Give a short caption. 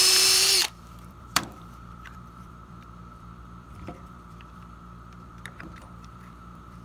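Cordless drill boring pocket holes through a clamped pocket-hole jig into a wooden board.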